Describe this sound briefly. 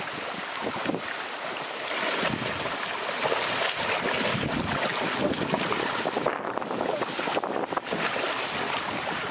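Shallow stream rushing over rocks, with irregular splashing as a person wades and gropes in the water by hand.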